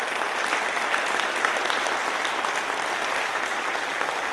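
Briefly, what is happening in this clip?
The last chord of a concert band of winds, brass and timpani rings away in the hall.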